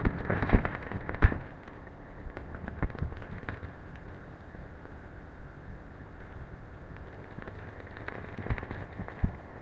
lake Alausas, Lithuania, ice
hydrophone between the broken ice on the lake